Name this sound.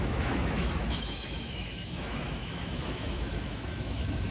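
freight train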